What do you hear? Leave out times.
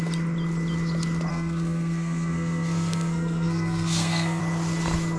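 A steady low hum at one unchanging pitch.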